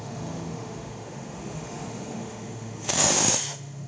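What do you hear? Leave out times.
Engine noise from vehicles running in the background, rising and falling a little in pitch.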